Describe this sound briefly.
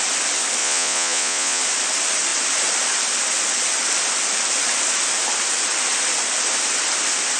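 Thin curtain waterfall splashing onto rocks: a steady, even hiss with almost no low rumble.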